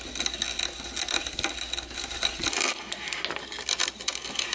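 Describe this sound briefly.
Auger bit boring through a wooden tenon.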